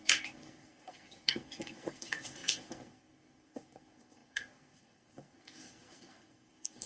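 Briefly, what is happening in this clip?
A sheet of 80 g printer paper being folded and creased by hand: scattered crinkles and rustles of the paper.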